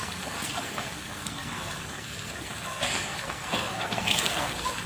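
Open-air crowd ambience: a low hubbub of distant voices from many people, with two short hissing sounds, about three and four seconds in.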